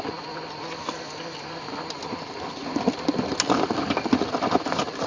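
Tyres and chassis of a 1/10-scale Traxxas TRX-4 rock crawler working over rock and loose stones: scattered crunches, clicks and knocks. They come thicker and louder between about two and a half and four and a half seconds in.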